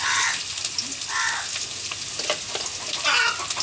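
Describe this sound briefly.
Sliced onions, green chillies and bay leaves sizzling in hot oil in a blackened karahi, with a spatula clicking and scraping against the pan. Several short pitched calls sound in the background.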